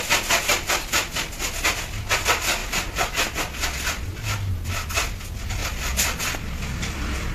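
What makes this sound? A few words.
cat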